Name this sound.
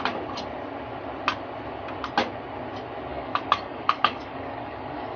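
gas stove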